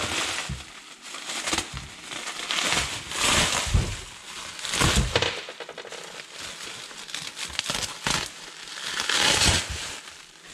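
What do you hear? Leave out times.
Bubble wrap and plastic bag crinkling and rustling in uneven bursts as they are pulled off a new snowmobile exhaust pipe by hand.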